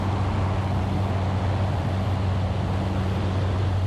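Single-engine Zenith CH-750 Cruzer light aircraft in level flight: its engine and propeller make a steady drone with a low hum, mixed with the rush of airflow.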